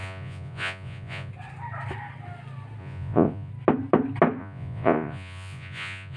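Five wooden knocks in quick succession near the middle as the patched plywood amp rack is handled, each with a short hollow ring, over a steady low hum. A rooster crows faintly about one and a half seconds in.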